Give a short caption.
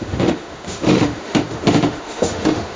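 Footsteps crunching in fresh snow on a deck.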